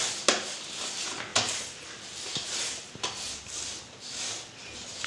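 Hands kneading and patting a nearly finished ball of atta dough in a steel plate: soft, irregular pats and scuffs, with a few short sharper clicks.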